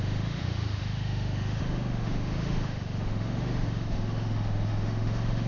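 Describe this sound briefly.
Motorcycle engine running at low speed, heard from a camera mounted on the bike, its pitch stepping up and down with the throttle.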